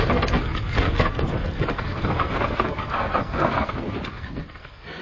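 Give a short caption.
Mountain bike descending a dry dirt trail: tyres crunching and the bike rattling over rough, rocky ground, with wind buffeting the microphone.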